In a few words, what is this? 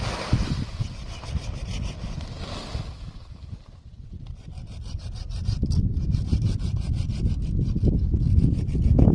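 scraping tool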